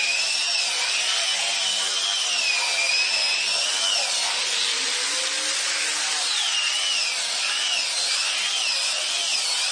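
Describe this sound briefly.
Electric angle grinder with a sanding disc running without a break, sanding the face of a wooden board. Its high motor whine wavers up and down in pitch as it is worked across the wood, over the steady hiss of the disc on the grain.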